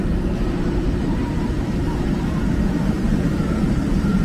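Steady low rumble of city background noise, with a few faint voices of passers-by.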